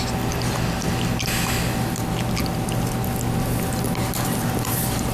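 Rottweiler puppy chewing a rawhide: irregular wet crunches and clicks, the two loudest near the end.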